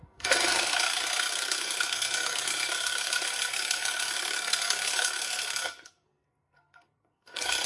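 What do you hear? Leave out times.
Cordless drill boring out the hole in an engine valve cover to take a fitting.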